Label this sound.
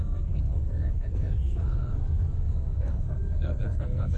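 bus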